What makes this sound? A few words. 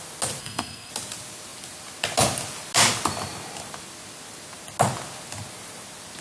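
computer keyboard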